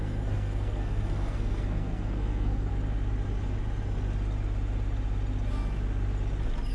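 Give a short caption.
Kioti CK3510 compact tractor's three-cylinder diesel engine running steadily while the front loader works, heard from inside the closed cab.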